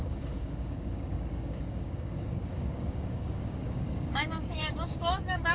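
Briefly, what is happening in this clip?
Steady low drone of a Scania 113 truck's diesel engine and road noise inside the cab at highway cruising speed. Short stretches of someone talking come and go over it.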